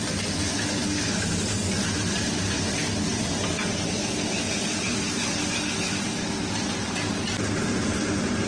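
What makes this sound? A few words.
frying food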